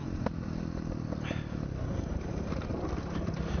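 Dirt bike engine running steadily under the rider, picked up by the helmet-mounted camera, with a single light knock about half a second in.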